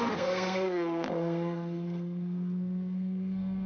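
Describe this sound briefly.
A Ford Fiesta R5 rally car's turbocharged four-cylinder engine at full effort as the car passes.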